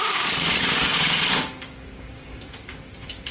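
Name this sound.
impact wrench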